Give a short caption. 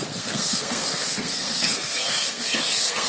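Miniature 7¼-inch gauge 0-4-2 side tank steam locomotive chuffing as it pulls away under steam.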